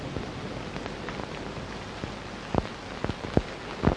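Steady low hiss with a few light clicks of clothes hangers knocking on a rack rail as garments are taken down, the clicks coming in the second half.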